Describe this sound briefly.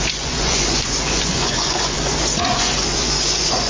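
Handling noise from a presenter connecting a borrowed computer mouse to his laptop: a crackling rustle with many small scattered clicks, over a steady low electrical hum.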